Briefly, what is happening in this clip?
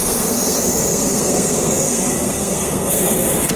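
Lit Lesli Thunder Kong Smoke bomb tube hissing steadily while it pours out white smoke.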